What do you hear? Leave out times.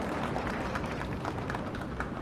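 Audience applauding a graduate, many hands clapping and slowly dying down.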